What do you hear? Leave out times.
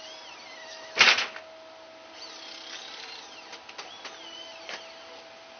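Atlas humanoid robot running with a steady, high whine from its hydraulic power unit, broken by several sharp knocks and clanks as its feet step and its hands grip and set down a cardboard box.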